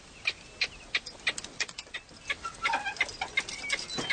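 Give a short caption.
A team of harnessed workhorses moving off.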